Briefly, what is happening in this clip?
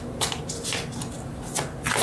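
A deck of tarot cards being shuffled by hand.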